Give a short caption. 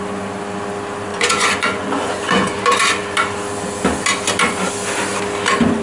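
Metal ladle and mutton pieces knocking and clattering against a large metal cooking pot as the meat is put in and stirred, over a steady hum.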